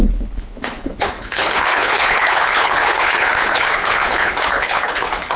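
A congregation clapping and applauding, starting suddenly about one and a half seconds in and dying down near the end. A single low thump and a few scattered claps come before it.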